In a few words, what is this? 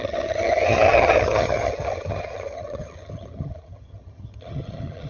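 RC car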